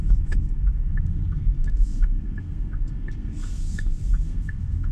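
Road and tyre rumble inside the cabin of a Hyundai Kona Electric rolling on a wet road, with no engine sound, and the turn-signal indicator ticking in an alternating tick-tock at about three ticks a second.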